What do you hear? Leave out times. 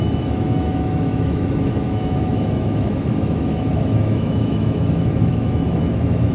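Airliner engines at takeoff power heard from inside the cabin, a loud steady rush with steady whining tones over a low rumble.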